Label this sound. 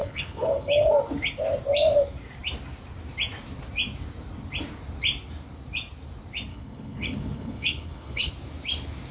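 birds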